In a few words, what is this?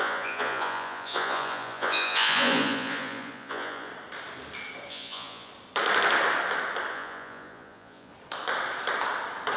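table tennis ball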